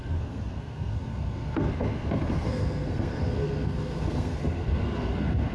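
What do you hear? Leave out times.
Commuter train running, heard from inside the car.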